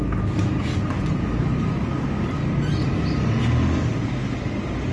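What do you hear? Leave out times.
The small plastic wheels of a child's bicycle with training wheels and a toddler's ride-on toy roll over rough concrete, making a steady rumble.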